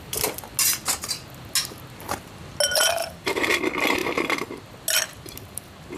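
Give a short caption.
Irregular sharp clinks and clatters of metal and glass camp cookware and utensils.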